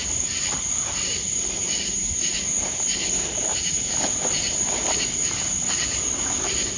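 Crickets chirping at night, a steady, unbroken high-pitched trill.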